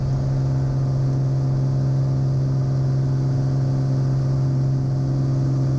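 Bonanza's six-cylinder Continental IO-550-B engine and Hartzell Scimitar propeller running at full takeoff power in the initial climb: a steady, even drone that holds one pitch throughout.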